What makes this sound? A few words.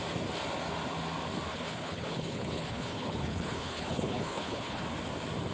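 seaplane engine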